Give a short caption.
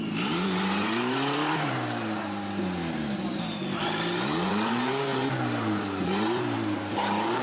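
Off-road competition buggy's engine revving hard, its pitch climbing and dropping over and over as the throttle is worked, with a high whine rising and falling along with it.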